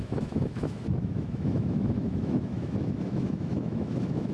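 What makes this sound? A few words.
wind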